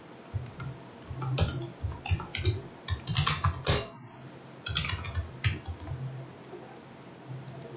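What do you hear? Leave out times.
Computer keyboard typing: irregular runs of keystrokes with short pauses between them.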